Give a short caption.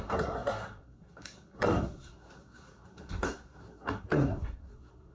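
Handling toiletries at a bathroom cabinet: a string of separate plastic clicks and knocks as items are taken off the shelves and a deodorant stick's cap is worked.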